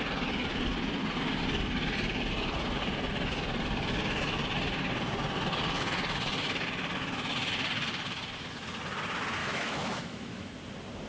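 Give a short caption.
Steam locomotive 60163 Tornado, a three-cylinder LNER Peppercorn A1 Pacific, working hard up a steep bank with a heavy train, its exhaust blasting and growing louder as it approaches.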